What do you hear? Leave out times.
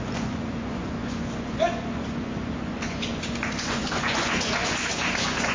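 Sparring bout with long practice spears.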